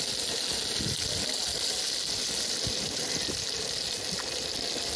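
Fish frying in hot oil in an aluminium pan, a steady sizzle, with a couple of light knocks from the slotted spoon about a second in and near three seconds.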